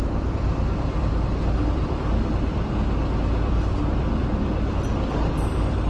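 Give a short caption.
Fishing boat's engine running steadily, a constant low rumble with faint steady hum tones above it.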